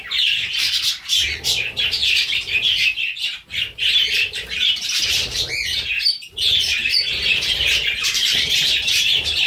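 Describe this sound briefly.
A flock of budgerigars chattering and warbling continuously in a dense, busy chorus.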